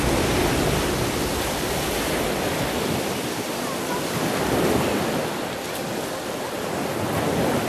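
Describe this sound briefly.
Rushing of lake water and wind.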